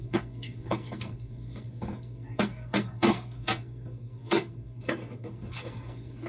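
Irregular sharp clicks and knocks of fittings and parts being handled inside a dialysis machine's hydraulic section during a heat exchanger swap, about a dozen of them, the loudest about two-thirds of the way through. A steady low hum runs underneath.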